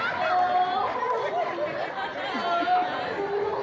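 Stage actors' voices in a jatra performance: several speaking over one another in loud, drawn-out dialogue, with some vowels held long, heard through the stage microphones and speakers.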